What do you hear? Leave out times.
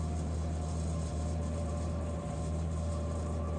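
Interior sound of a 2005 New Flyer D40LF transit bus under way: its Cummins ISL diesel engine drones steadily with a higher whine over it and road noise.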